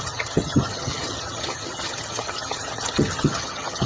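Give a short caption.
Rice with onion and whole spices sizzling and bubbling in hot ghee as a wooden spatula stirs it, with a few short knocks and scrapes of the spatula on the pan.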